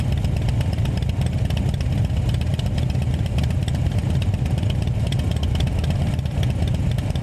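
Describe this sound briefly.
Several large touring motorcycles idling together while stopped, a steady low engine rumble.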